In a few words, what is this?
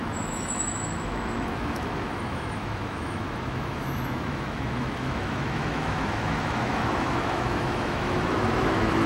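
road traffic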